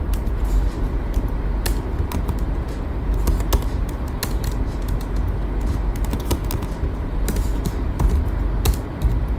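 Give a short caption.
Typing on a computer keyboard: irregular key clicks, over a low steady hum.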